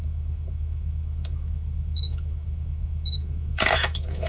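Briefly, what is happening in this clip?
Canon DSLR's short, high focus-confirmation beeps, triggered by the Dandelion chip on the manually focused Helios-44-2 adapter.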